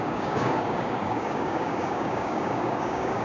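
Marker pen writing on a whiteboard, giving short, faint, high-pitched squeaks with the strokes from about half a second in. Under them is a steady background noise.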